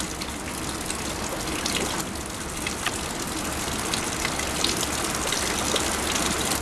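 Steady rushing of water, with many small ticks and pops through it, from floodwater and runoff after a long heavy rain.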